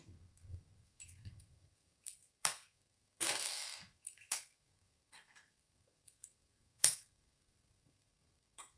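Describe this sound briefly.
Plastic K'nex pieces being handled and snapped together: a scattered series of sharp clicks.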